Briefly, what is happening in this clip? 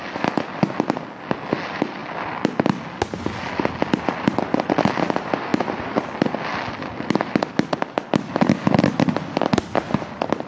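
Fireworks display going off in a dense barrage: many sharp bangs in quick succession over a steady noisy background, without any pause.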